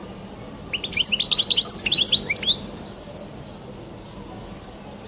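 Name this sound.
goldfinch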